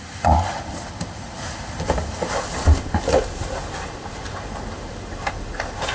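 Books being handled in bed: soft knocks and rustles as one book is put down and a paperback picked up, with a louder knock about half a second in and again about three seconds in, then lighter ticks and rustles of pages.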